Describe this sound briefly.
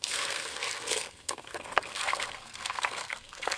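A knife chopping an onion on a wooden chopping block.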